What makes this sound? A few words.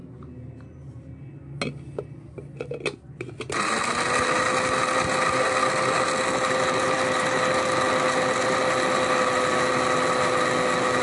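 grinder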